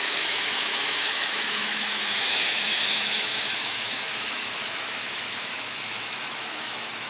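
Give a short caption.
N-scale model trains running on the track.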